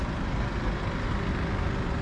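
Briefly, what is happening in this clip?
Street traffic noise with the steady low rumble of a heavy vehicle's engine running.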